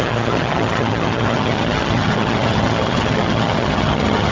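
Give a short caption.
Shallow rocky river rushing over and around boulders.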